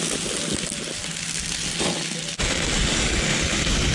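Barbecue-sauced pork and beef ribs sizzling on a grill: a steady hiss with one small click about half a second in. About two-thirds of the way through the sound changes abruptly, and a low rumble joins the hiss.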